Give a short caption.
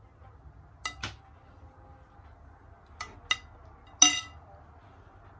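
Metal spoon clinking against a glass bowl: about six sharp clinks, some in quick pairs.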